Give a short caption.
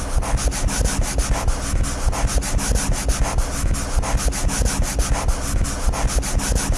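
Felt-tip marker scribbling quickly back and forth on paper, colouring in: a steady, scratchy rubbing of rapid strokes that starts a moment in.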